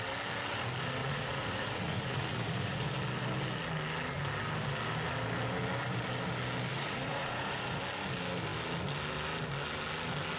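Several compact-car engines running and revving together in a demolition derby, a loud, steady din.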